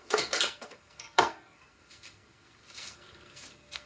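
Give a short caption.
A few knocks and clinks of kitchen things being handled.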